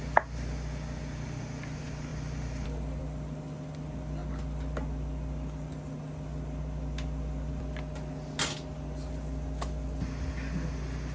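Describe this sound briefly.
Steady mechanical hum of kitchen equipment, such as a fan or cooling unit.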